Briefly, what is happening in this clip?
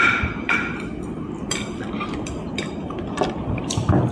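Cutlery and dishes clinking.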